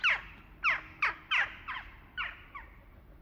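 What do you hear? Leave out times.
A flock of jackdaws calling.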